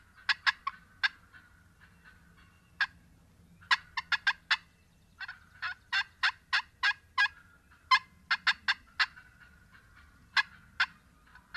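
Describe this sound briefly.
Wild turkey hen cutting.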